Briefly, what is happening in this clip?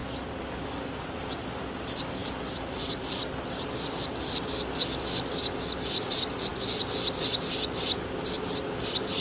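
Swallow nestlings begging from their mud nest.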